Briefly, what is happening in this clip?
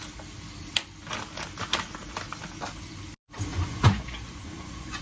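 Rock sugar being shaken from a plastic bag into a wok: irregular small clicks and crinkles over a low steady hum.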